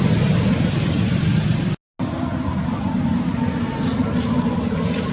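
Steady, rumbling outdoor background noise, cut off by a brief dropout about two seconds in.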